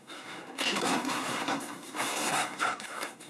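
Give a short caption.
Cardboard gift box being opened by hand.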